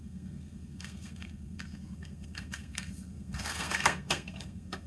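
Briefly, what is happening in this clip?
Clear plastic blister trays from a figure's packaging being handled: scattered light plastic clicks and taps.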